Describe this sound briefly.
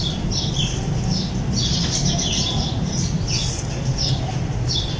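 Birds chirping in quick, irregular clusters of short high chirps, over a faint low steady rumble.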